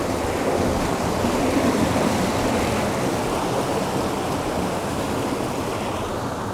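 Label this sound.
stream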